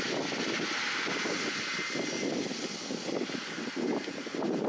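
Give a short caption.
John Deere 6150M tractor's diesel engine running at working speed as it pulls a three-point sprayer across the field, mixed with wind gusting on the microphone.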